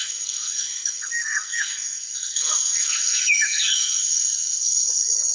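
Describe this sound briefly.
A steady, high-pitched chorus of insects with birds chirping over it: many short calls, some falling quickly in pitch, a few of them loud, and a lower call that drops in pitch late on.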